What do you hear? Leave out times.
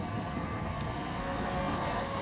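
Diesel locomotive hauling a container freight train approaching, its engine running steadily with a faint whine and growing louder.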